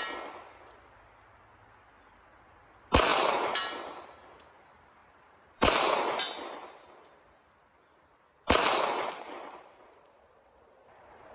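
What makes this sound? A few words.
pistol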